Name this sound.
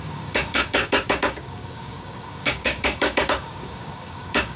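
hammer and chisel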